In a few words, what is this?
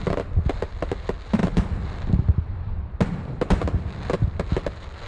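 fireworks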